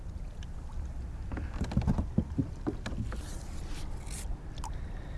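A kayak being paddled: the paddle dipping and splashing, water dripping, and light knocks against the hull over a steady low rumble, with a sharp knock near the end.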